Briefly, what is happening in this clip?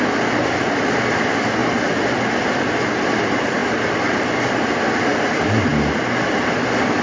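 A steady, even rushing noise with no clear pitch or rhythm, like air moving from a fan or blower.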